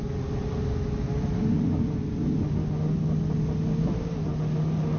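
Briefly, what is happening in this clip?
Small electric RC aircraft in flight: brushless motor and propeller whine whose pitch steps up and down with the throttle, over rushing air noise on the onboard camera.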